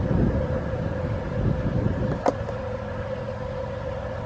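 Diesel locomotive engine running with a steady drone and a low rumble that settles after about two seconds, with a single sharp click about two and a half seconds in.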